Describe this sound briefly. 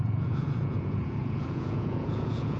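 A Honda Forza 300 scooter's single-cylinder engine runs with a steady low hum at low speed. Under it is an even hiss of tyres on the wet road and wind.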